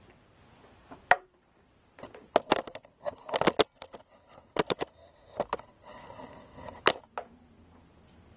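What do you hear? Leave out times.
Irregular sharp knocks and clicks with some rustling between them.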